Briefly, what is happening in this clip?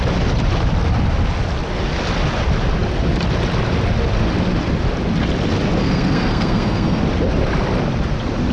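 Steady wind buffeting the microphone over small waves washing in the shallows.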